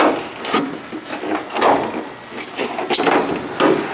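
Metal clicks and clunks of a 1964 Chevy C10 pickup's hood latch being worked and the hood lifted, with a brief high-pitched squeak about three seconds in.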